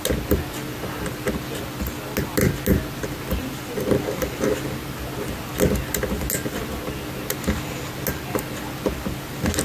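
Small, sharp metallic clicks and taps, scattered irregularly, from a hook pick and tension wrench working the pin stack of an American Lock 1100 padlock's cylinder during single-pin picking. The loudest clicks come in two clusters, a few seconds apart.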